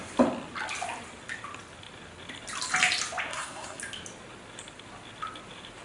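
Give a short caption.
Liquid glaze splashing and dripping back into a plastic bucket as a bowl is dipped in and lifted out.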